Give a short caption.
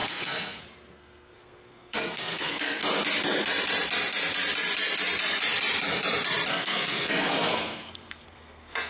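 Hammer striking a brass punch to drive a steel engine-mount bolt through the mount lug.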